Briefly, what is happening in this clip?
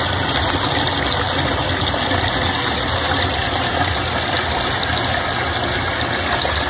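A thin jet of water pouring into a fish tank, a steady splashing trickle: the aerator return from a washing-machine pump.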